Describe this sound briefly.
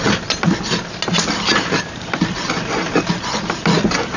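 Meat cleaver chopping cow intestine and tripe on a round wooden chopping block: a run of irregular knocks as the blade strikes the wood.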